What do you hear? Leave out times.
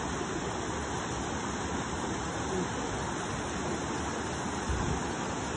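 Rain-swollen river in flood, its fast brown water rushing steadily and loudly over the rocks of the ford.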